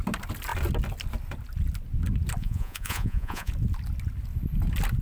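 Wind rumbling on the microphone in a small boat at sea, with scattered knocks and clicks from hands working in the hull.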